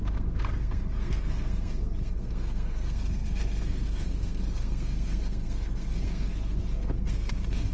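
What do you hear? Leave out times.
Steady low hum inside a car's cabin, with rustling and small rattles of takeout food packaging being handled.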